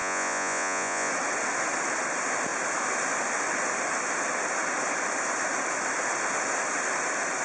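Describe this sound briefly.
Three-tiered waterfall pouring over rock into a pool: a steady, unbroken rush of falling water.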